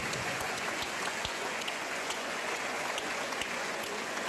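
Football stadium crowd applauding, many hands clapping steadily from the stands.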